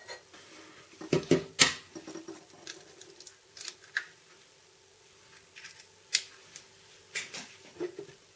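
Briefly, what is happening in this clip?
Immersion hand blender running in a plastic jug, blending cream, eggs, cheese and cornflour into a smooth cheesecake batter.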